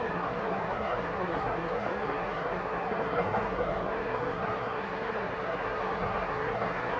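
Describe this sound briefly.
Steady tyre and road noise of a car driving through a road tunnel.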